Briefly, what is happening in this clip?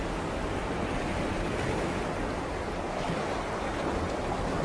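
Sea waves breaking against a rocky shore.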